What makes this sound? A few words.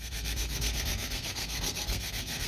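sanding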